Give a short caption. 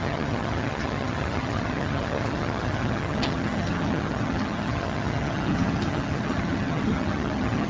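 Steady rain falling, with thunder rumbling.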